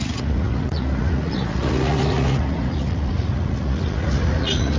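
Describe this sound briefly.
Outdoor background noise: a steady low rumble of traffic with a few faint bird chirps.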